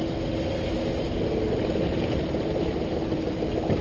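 Small boat's motor running steadily at low speed, a faint even hum.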